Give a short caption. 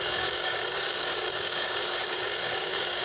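Huina RC wheel excavator's small electric motors and plastic gearboxes whirring as the boom, arm and bucket move and the upper body slews, the sound shifting and briefly stopping as one function ends and another starts.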